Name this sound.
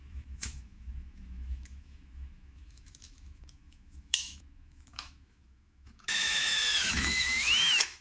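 drill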